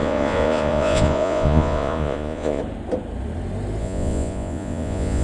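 JR 719 series electric train pulling away: its motor whine rises slightly in pitch and fades, with a few wheel clicks over rail joints. A low rumble comes in near the end.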